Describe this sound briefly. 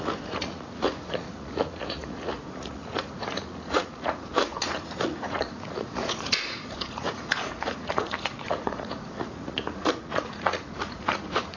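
Close-miked eating sounds: many quick crunching bites and chewing of crispy fried chicken, heard over and over.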